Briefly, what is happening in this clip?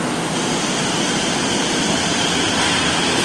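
Tokyo Metro 15000 series subway train pulling out and accelerating.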